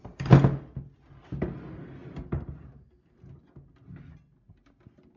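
The open metal case of an HP Pavilion desktop tower being handled and stood upright on a desk: a few knocks and scrapes, the loudest about half a second in, then smaller ones fading out.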